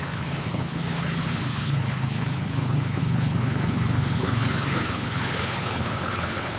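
Low, steady engine hum of a motor vehicle, swelling towards the middle and easing off towards the end.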